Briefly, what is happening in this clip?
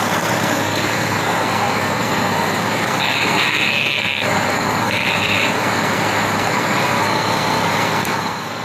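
Hero Majestic moped's small single-cylinder two-stroke engine running steadily at idle.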